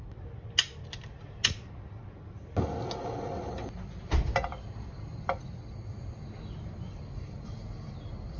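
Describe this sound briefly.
An egg tapped sharply against the rim of a glass bowl in two quick clusters of knocks.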